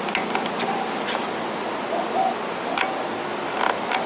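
Three sharp clicks, one shortly in, one about three seconds in and one near the end, the first the loudest, over a faint steady hiss.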